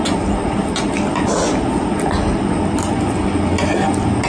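Eating sounds: scattered light clicks of chopsticks and a spoon against plates, with a brief slurp of noodles about one and a half seconds in.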